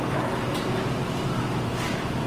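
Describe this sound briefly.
Steady mechanical drone, like machinery or ventilation running.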